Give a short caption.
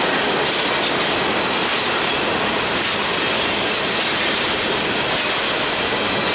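Norfolk Southern coal train's hopper cars passing at speed: a steady, unbroken rumble and rattle of steel wheels on the rails and clatter over the rail joints.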